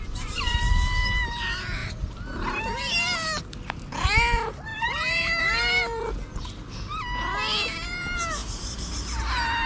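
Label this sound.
cat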